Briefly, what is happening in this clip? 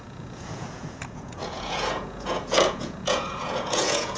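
A Norwegian Forest Cat batting a silver-grass teaser toy across a wooden floor.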